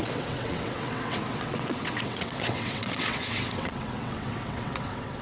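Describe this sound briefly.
2005 Toyota Corolla LE's 1.8-litre four-cylinder engine idling steadily.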